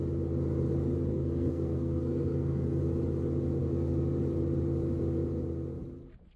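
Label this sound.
boat motor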